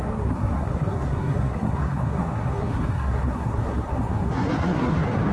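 Wind buffeting the microphone outdoors: a steady, fluttering low rumble. Near the end it turns brighter and a little louder.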